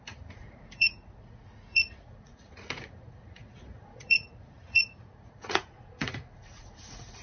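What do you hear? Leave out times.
Items being handled on a table: plastic packaging crinkling, with irregular knocks and clicks as things are picked up and set down.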